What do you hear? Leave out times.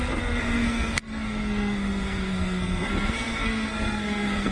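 Motorcycle engine running under way.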